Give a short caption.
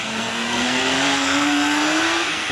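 BMW 3 Series (E36) race car engine revving hard through slalom turns. Its pitch climbs in repeated sweeps and drops back as the driver lifts and accelerates again.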